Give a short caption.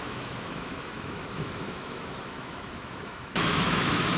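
Road traffic on a city street, a steady haze of vehicle noise with a low rumble.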